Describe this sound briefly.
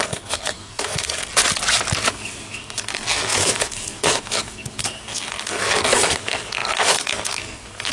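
Cardboard pizza box being stomped and crushed under heavy leather logger boots.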